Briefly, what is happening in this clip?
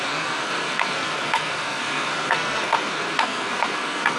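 Knife blade chopping and shaving an upright wooden stick to make kindling.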